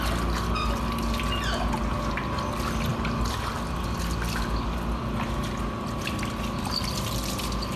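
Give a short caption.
Water from a garden hose running and splashing over a wet, shampooed cat and onto a tiled floor as the shampoo is rinsed off.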